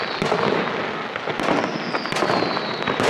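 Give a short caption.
Aerial fireworks shells bursting one after another in a dense run of bangs and crackle.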